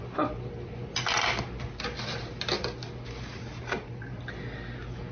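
Kitchen things being handled on a countertop: a few short clacks and knocks as a knife and a plastic measuring cup are set down, the loudest about a second in, over a low steady hum.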